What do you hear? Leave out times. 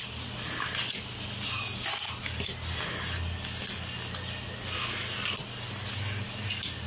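Yu-Gi-Oh trading cards being handled.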